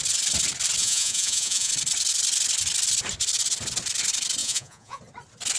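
Sandpaper rubbed by hand back and forth along a rusty tubular steel chair-base leg, a steady scratchy scraping. It stops for about a second around four and a half seconds in, then resumes.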